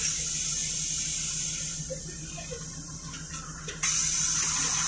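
Cabin noise of a moving Volgabus-5270.G4 city bus: a steady low drone from its Weichai WP7NG280E51 natural-gas engine under a loud, even hiss. The hiss fades about two seconds in and returns abruptly about four seconds in.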